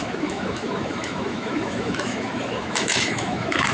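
Mostly quiet, with a faint click at the start, then, about three seconds in, a few clicks and soft crinkles of a plastic LEGO minifigure bag being handled, growing busier near the end.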